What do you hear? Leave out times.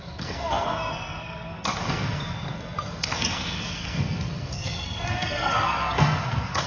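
Badminton rally: repeated sharp cracks of rackets striking the shuttlecock, with sneakers squeaking on the wooden court floor, all echoing in a large hall.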